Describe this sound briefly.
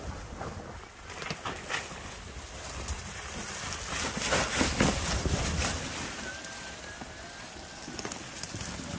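Electric rock-crawler buggy with a Tesla drive motor crawling over leaf litter and sticks. The tyres give a rustling, crackling noise that swells and fades, with wind buffeting the microphone.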